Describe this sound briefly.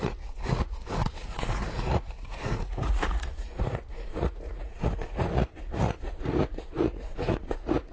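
Shaved ice crunching and crackling in rapid, continuous strokes as it is bitten, chewed and grabbed by hand from the tub.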